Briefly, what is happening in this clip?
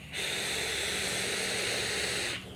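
A vaper drawing on a Kanger Dripbox's rebuildable dripping atomizer.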